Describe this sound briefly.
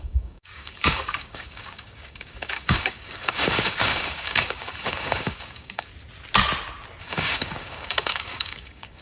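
Wood being chopped by hand.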